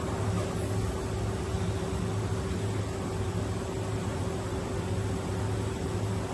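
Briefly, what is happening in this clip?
Steady machine noise from an automated machining cell at work: an even hiss with a constant tone and a low hum that pulses in a regular rhythm.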